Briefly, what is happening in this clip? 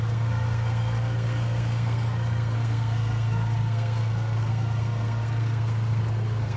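Arctic Cat's engine running at a steady low hum while it drives through snow.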